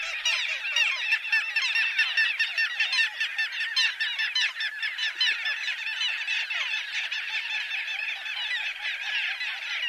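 A flock of little gulls calling together: a dense chorus of many short, overlapping calls that goes on without a break.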